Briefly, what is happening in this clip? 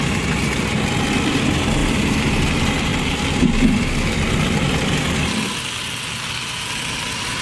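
Small 1.5-volt DC toy motor driving a toy helicopter's main rotor, a steady whirring buzz.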